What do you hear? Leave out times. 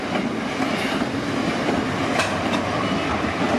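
Container freight train's wagons rolling past at close range: a steady rumble and clatter of steel wheels over the rails.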